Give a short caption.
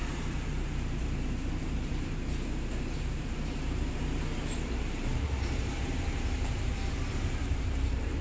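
Steady low engine rumble of a city bus heard from inside its cab.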